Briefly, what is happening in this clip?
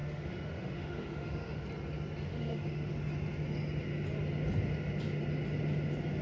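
Steady cabin noise of a jet airliner on the ground after landing.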